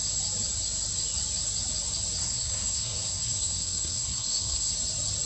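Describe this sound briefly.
Steady chorus of insects: a continuous high-pitched shrill with a fast pulsing buzz just below it, over a low rumble.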